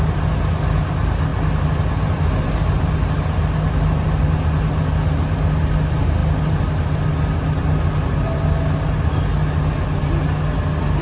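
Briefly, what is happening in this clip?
Interior of a 1997 Nissan Diesel UA (KC-UA460HSN) city bus on the move: its diesel engine drones at a steady pitch under a constant rumble of road and tyre noise, heard from inside the cabin.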